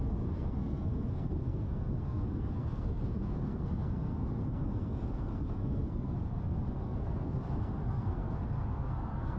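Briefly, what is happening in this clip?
Steady wind buffeting the microphone: a dense, unbroken low rumble with no distinct events.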